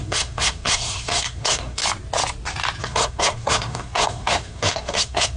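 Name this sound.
ink pad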